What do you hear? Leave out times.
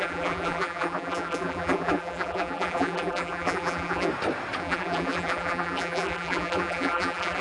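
Miniature steam railway train running steadily along the track, heard from on board: a continuous rumble of the carriages with frequent, irregular clicks of the wheels over the rail joints.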